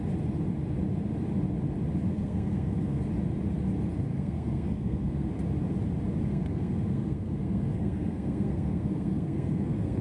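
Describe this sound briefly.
Steady cabin noise of a jet airliner climbing after takeoff: the underwing turbofan engines and rushing air, heavy and low.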